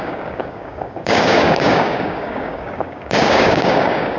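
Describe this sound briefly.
Aerial firework shells bursting with sharp bangs, each trailing off in an echoing rumble.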